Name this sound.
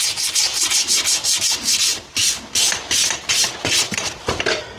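hoof rasp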